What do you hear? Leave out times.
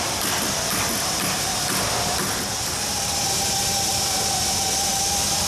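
A steady, loud mechanical running noise.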